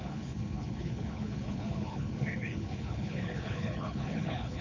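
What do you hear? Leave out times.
Steady low rumble of a passenger train running slowly into a station, heard from inside the carriage, with faint passenger chatter.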